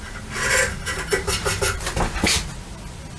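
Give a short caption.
Hand chisel paring a pine board, a run of short, uneven scraping strokes as shavings lift off, with a few sharper knocks among them.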